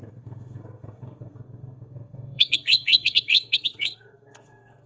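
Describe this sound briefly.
Kutilang emas (ruby-throated bulbul) calling: three loud bursts of rapid chattering, with a short sharp note and a brief whistled phrase between them.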